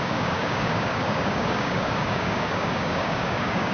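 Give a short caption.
A raging mountain river rushing steadily, a constant even wash of water noise.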